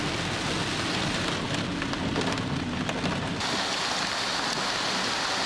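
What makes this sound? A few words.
rain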